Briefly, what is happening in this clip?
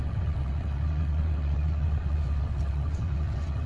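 An engine idling steadily with a low, even hum, no revving.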